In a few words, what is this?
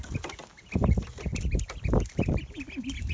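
duckling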